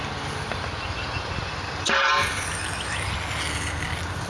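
A homemade CO2-powered paintball rocket launcher firing once about two seconds in: a sudden, loud, short blast with a brief pitched, horn-like tone.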